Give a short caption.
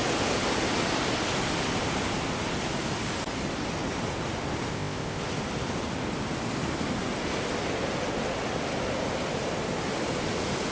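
Stormy ocean.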